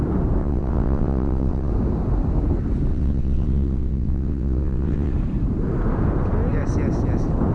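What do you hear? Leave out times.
Wind rushing over the microphone of an action camera in flight under a tandem paraglider: a loud, steady low rumble.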